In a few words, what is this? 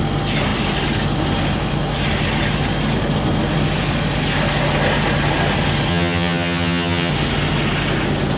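water pump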